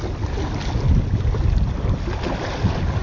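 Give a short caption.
Small sea waves washing against rocks, with wind buffeting the microphone: a steady rushing noise.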